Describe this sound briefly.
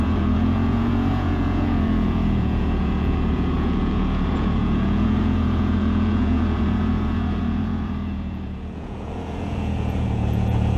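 Side-by-side UTV engine running at low trail speed, its pitch wavering a little with the throttle.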